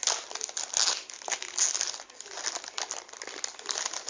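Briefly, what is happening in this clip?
Thin plastic bag crinkling and rustling as a box is worked out of it by hand.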